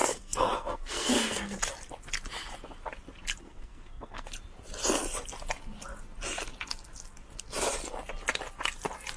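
Close-miked wet chewing and lip-smacking on fatty meat, with several louder slurping sucks, and sticky tearing as gloved hands pull the meat apart.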